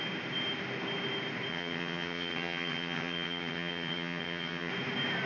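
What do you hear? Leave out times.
Steady drone of industrial machinery with a constant high-pitched whine over it.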